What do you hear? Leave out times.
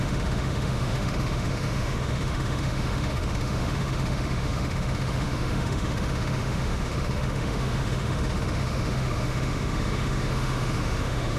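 Engine of a motorized outrigger boat (bangka) running steadily under way, a loud, unbroken drone.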